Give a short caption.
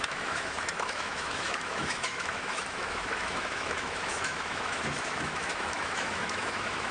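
Batter-coated chicken pieces deep-frying in a large pot of hot oil.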